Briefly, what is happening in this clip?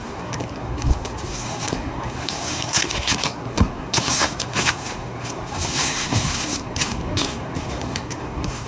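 Scissors snipping and tissue paper and foam packing wrap crinkling as protective wrapping is cut off a leather bag's handle straps, in many irregular short snips and rustles.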